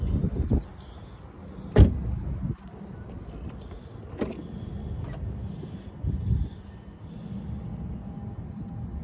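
Car doors on a Tesla Model Y: a rear door shut with one loud thud about one and a half seconds in, then a lighter click a couple of seconds later as the front door is unlatched. Low rumbling noise comes and goes around the doors.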